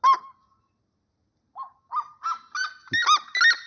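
Red-legged seriema calling. One loud yelp comes just after the start, then after a pause a series of yelps that climb in pitch and come faster and faster toward the end.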